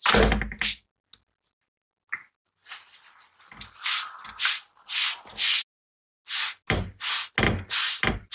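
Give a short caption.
A folded cloth pressing and dabbing a pita bread as it cooks in a non-stick frying pan.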